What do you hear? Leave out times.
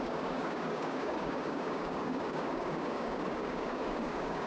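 Small trout stream flowing over riffles: a steady, even rush of water.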